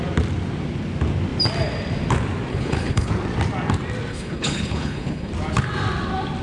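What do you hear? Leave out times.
Basketballs bouncing on a hardwood gym floor: many irregular thuds throughout, with occasional short high squeaks among them.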